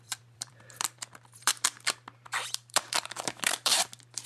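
Plastic shrink wrap being torn and pulled off a Blu-ray case by hand: a rapid run of crinkling and sharp crackles, busiest in the middle.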